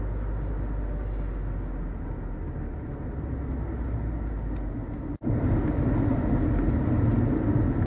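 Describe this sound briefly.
Mercedes-Benz W124 on the move: steady engine hum with tyre and wind noise, the engine note shifting a little as it drives.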